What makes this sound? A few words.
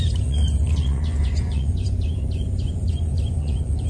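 birds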